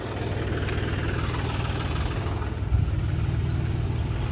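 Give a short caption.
A John Deere tractor's diesel engine runs with a steady low rumble while pulling a loaded trolley.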